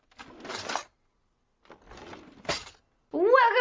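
Metal cutlery clattering in two bursts, like a handful of spoons and forks dropping, the second ending in a sharp clink. A voice starts near the end.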